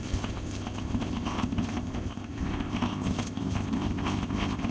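Supermarket background noise picked up while walking: a steady low rumble with light clatter and no clear speech.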